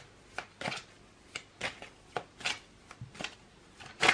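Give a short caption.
Tarot deck being shuffled by hand.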